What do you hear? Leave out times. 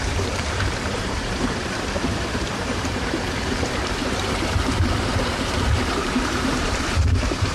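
Koi pond waterfall running steadily, water splashing and trickling over the rocks into the pond.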